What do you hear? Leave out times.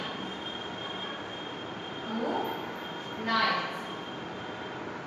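Chalk writing on a blackboard.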